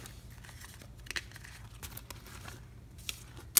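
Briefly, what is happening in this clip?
Miniature doll accessories being picked up off a tile floor and packed into a small fabric backpack.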